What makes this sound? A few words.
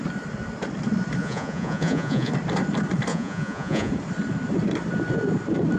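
wheel loader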